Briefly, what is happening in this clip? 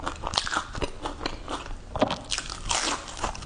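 Close-miked eating: a person biting into crisp golden fried cakes and chewing them with many small crunches.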